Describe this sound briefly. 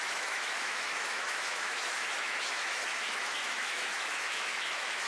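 Audience applauding: the last held note of the chamber ensemble dies away.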